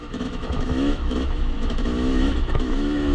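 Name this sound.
dirt bike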